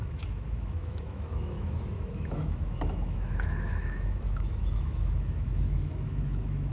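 A steady low rumble, with a couple of faint clicks on top.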